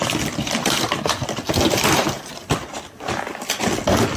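Clear plastic packaging crinkling and clacking as it is handled and pulled open, with sharp clicks about a second in, two seconds in and near the end.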